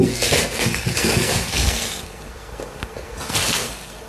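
Bubble wrap crinkling and rustling as hands handle a bubble-wrapped cardboard box, busiest in the first two seconds with a few soft knocks, and one more brief rustle a little past three seconds.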